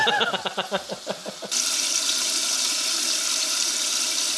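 A tap running, a steady rush of water that starts abruptly about one and a half seconds in. Before it comes a short stretch of rapid, uneven pitched sounds.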